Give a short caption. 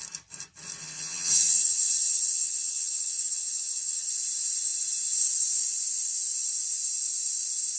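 Compressed air blown through a car's rear brake lines to purge old brake fluid. After a few short bursts, the hiss starts and stops in a choppy sputter as fluid is forced out.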